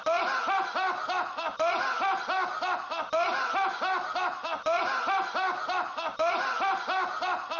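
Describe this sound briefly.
A man's loud, hearty laughter going on and on in short repeating bursts, looped from a film scene.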